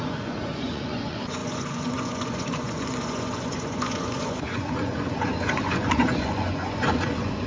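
Peeled hard-boiled eggs frying in a little hot oil in a non-stick frying pan: a steady sizzle, with scattered pops and crackles from about halfway through.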